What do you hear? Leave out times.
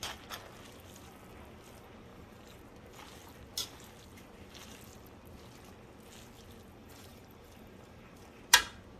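Noodles being tossed in a metal wok: soft wet squishing of the noodles, with scattered sharp clicks of a cooking utensil striking the pan.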